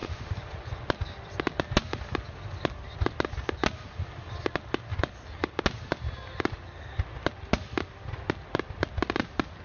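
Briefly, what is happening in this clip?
A fireworks display.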